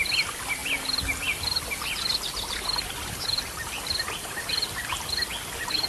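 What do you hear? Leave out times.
Waterfall rushing in a steady hiss.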